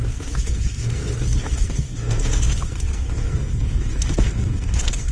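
Mountain bike ridden down a wet woodland trail: constant wind rumble on the on-board camera microphone, swelling and easing about once a second, with scattered sharp rattles and knocks from the bike over the rough ground.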